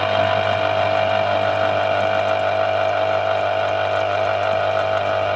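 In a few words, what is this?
citrus juicer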